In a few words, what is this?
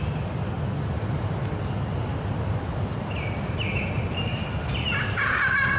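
turkey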